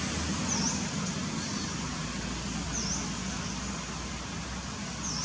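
Steady rumble of road traffic, with a bird's short high chirp heard three times, about two seconds apart.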